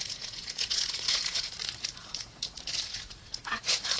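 Thin plastic candy wrapper crinkling as it is handled close to the microphone, in irregular crackles that ease briefly about three seconds in.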